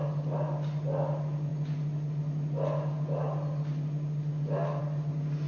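A dog barking faintly: six short barks, a group of three, then two, then one, over a steady low hum.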